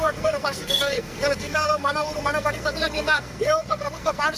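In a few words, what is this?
man speaking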